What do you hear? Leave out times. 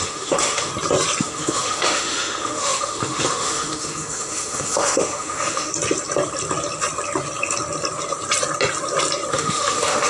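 Chicken pieces simmering and bubbling in oil and their own released juices over a high flame while being stirred with a wooden spatula, which knocks and scrapes against the pot at irregular moments.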